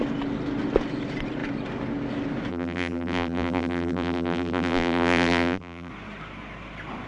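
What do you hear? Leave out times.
Bicycle rattling over a rutted dirt road, growing louder as it comes near, over a steady drone.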